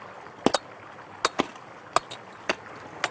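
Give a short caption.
Pickaxes striking rock and stony ground as men dig out stone.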